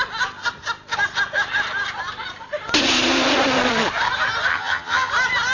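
Actors breaking into stifled, repeated giggling mid-take, with a louder, breathy outburst of laughter about two and a half seconds in that lasts about a second.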